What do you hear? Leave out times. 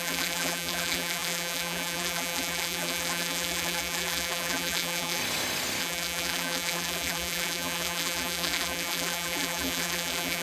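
Toku TS 55 pneumatic rock drill hammering into rock, running steadily without a pause.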